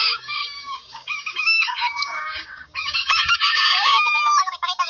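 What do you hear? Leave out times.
Several gamefowl roosters crowing over one another, with clucking between the crows.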